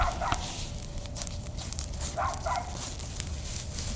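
Burning pile of dead leaves crackling, with many sharp snaps and pops. Two brief double sounds rise over the crackle, one just after the start and one about two and a half seconds in.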